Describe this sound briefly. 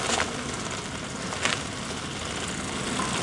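Bicycle and inline-skate wheels rolling on an asphalt path, a steady rolling noise that grows louder as they approach, with a couple of brief clicks or rattles.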